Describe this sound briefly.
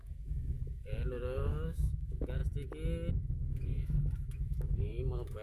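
Steady low rumble of a car being driven, heard from inside the cabin, with voices talking on and off over it.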